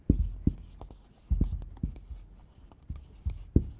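Marker pen writing on a whiteboard: a faint run of short, irregular strokes and ticks as letters are formed.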